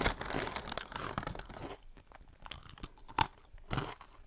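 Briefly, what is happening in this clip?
Crunching and chewing of crispy churro-shaped snack pieces (Samyang Jjanggu churros), with irregular crackling bites one after another.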